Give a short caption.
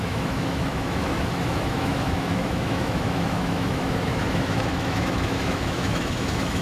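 Inland cargo barge's diesel engine running steadily, a low drone with a few held tones over even noise.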